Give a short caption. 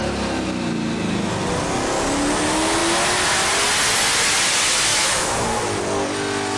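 The twin-turbocharged 5.2-litre Predator V8 of a 2020 Shelby GT500 revving hard on a chassis dyno at higher boost, in several full-throttle pulls. Its pitch climbs each time with a thin high whine rising alongside.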